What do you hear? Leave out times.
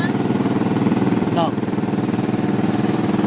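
A go-kart's small engine running steadily at a constant speed, with a fast, even pulsing.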